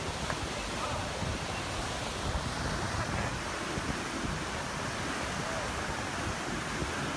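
Steady rush of floodwater pouring over a lake bank, mixed with wind on the microphone, with faint voices now and then.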